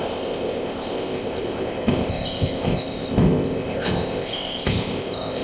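Basketball bouncing on a hardwood gym floor as it is dribbled up court, with short high squeaks of sneakers on the floor throughout.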